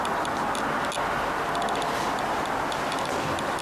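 Handling noise of a handheld camera as it is moved: a steady hiss with many light, irregular clicks.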